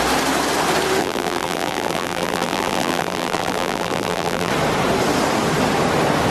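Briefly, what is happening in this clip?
Ryko SoftGloss MAXX rollover car wash at work.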